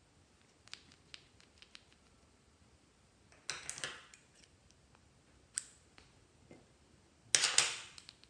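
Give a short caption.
Handling of a plastic lip balm tube.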